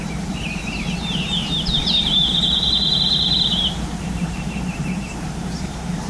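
A songbird singing: a run of quick down-slurred notes leading into a fast, even, high trill that ends about three and a half seconds in, followed by a fainter trill, over a steady low background noise.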